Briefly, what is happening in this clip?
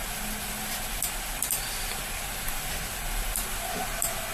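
Computer mouse clicking: about nine short, sharp clicks at uneven intervals, some in quick pairs, over a low steady hum.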